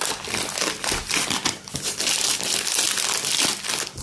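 Grey plastic courier mailer bag crinkling and rustling in a steady run of small crackles as it is pulled open and crumpled off a rolled parcel by hand.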